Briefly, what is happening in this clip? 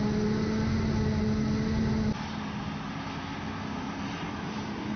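Claas self-propelled forage harvester running steadily while chopping standing corn for silage.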